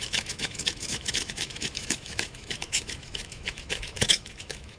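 Knife scraping and cutting a snakehead fish on a wooden cutting board: a fast, uneven run of short raspy scrapes, with a few sharper strokes about four seconds in.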